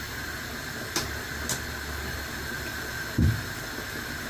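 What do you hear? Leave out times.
Low steady hiss of a lit gas burner under a small pan of heating ghee, with four light knocks and clinks of a spoon and steel utensils.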